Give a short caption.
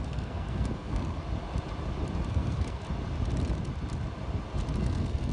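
ET2 electric multiple unit running along the track, heard from its cab side window: a steady rumble of wheels on rails mixed with heavy wind buffeting on the microphone.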